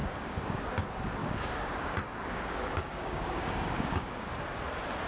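Steady road-traffic noise with wind on the microphone, broken by four short sharp knocks about a second apart.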